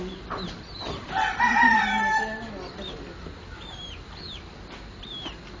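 A rooster crows once, starting about one and a half seconds in and lasting just over a second, the loudest sound here. Short high chirps from small birds come every so often.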